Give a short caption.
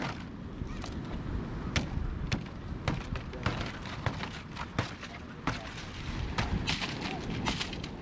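A knife cutting and splitting a green fan-palm frond.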